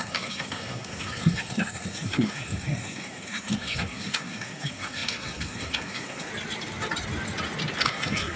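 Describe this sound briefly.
Rubble Master RM 80GO mobile impact crusher running and crushing stone. A steady machine hum runs underneath, with many sharp clattering knocks of rock striking steel as material passes through the crusher and off the conveyor.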